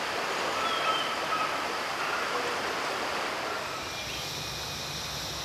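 Stream water flowing steadily, with a few faint short bird whistles.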